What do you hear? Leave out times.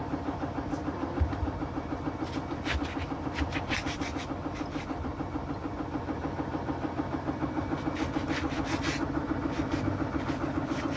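A washing machine runs with a steady, rhythmic hum.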